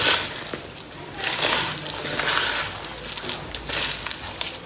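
Fingers squeezing and pressing soft, crumbly butter-flour-egg dough against the side of a plastic bowl: faint, repeated squishing and rubbing, a new push about every second.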